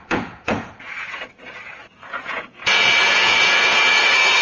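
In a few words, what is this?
nail gun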